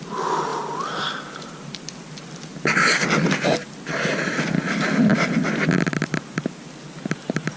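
Rockfall in the Grand Couloir: a loud crash about three seconds in, followed by a run of sharp, irregular clacks and knocks as stones bounce down the gully.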